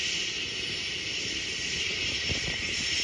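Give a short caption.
Engine of a single-engine light propeller plane running steadily as the plane rolls along the runway, heard at a distance, with irregular low wind buffeting on the microphone.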